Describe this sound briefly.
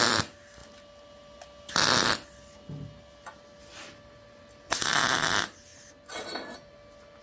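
MIG tack welds on thin-wall 1/16-inch mild steel square tubing with an Arccaptain MIG 200.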